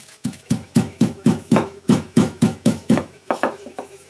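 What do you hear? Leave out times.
Wooden rolling pin pounding a chicken thigh fillet inside a thick plastic bag on a tabletop.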